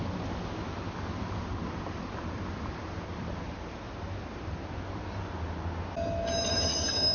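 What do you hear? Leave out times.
PCC streetcar's steel wheels squealing as it rounds a curve in the track.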